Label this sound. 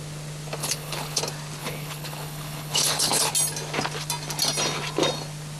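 tent poles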